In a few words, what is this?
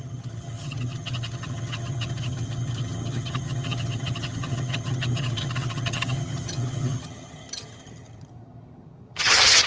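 chart recorder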